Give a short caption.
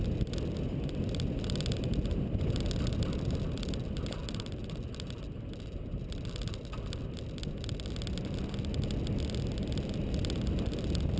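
Nissan GU Patrol's TB45 4.5-litre straight-six petrol engine pulling the vehicle along a dirt road, with tyre and wind rumble.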